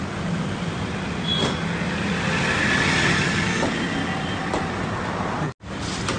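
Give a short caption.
Road traffic going by on a city street.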